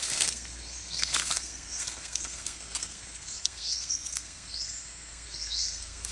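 Forest ambience: a bird giving short high chirps over and over, roughly one or two a second, with a few soft rustles and clicks and a low steady background noise.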